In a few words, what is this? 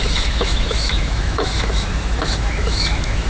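handling noise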